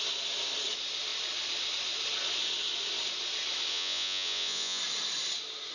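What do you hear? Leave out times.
Belt grinder sanding a knife handle held against the running belt: a steady abrasive hiss with a high whine, swelling and easing as the pressure changes.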